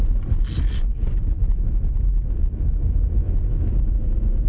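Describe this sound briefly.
A car driving along a road, heard from inside the cabin: a loud, steady low rumble of road and engine noise.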